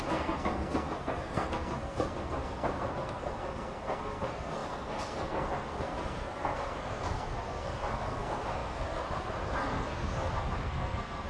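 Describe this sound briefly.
Long metro escalator running: a steady low rumble and rattle of the moving steps, echoing in the tunnel.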